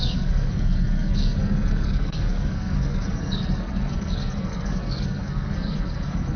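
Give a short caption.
Steady low rumble of a car driving, heard from inside the cabin, with a bird's short high falling chirps repeated many times throughout.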